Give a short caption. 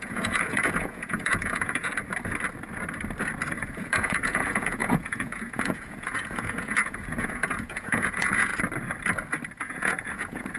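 Underwater sound inside a Dungeness crab pot: irregular clicks and knocks over a steady hiss, with a thin high whine.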